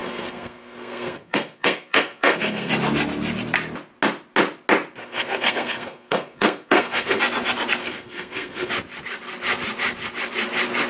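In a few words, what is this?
drill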